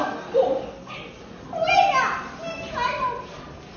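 Stylized spoken dialogue of Min opera performers in Fuzhou dialect: short exclaimed phrases in high voices with sliding pitch, and no accompaniment.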